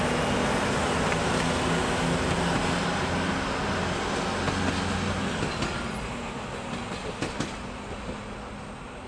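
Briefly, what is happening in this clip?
ČD RegioSpider (Stadler Regio-Shuttle RS1) diesel railcar passing and pulling away, its underfloor diesel engine running with a steady hum.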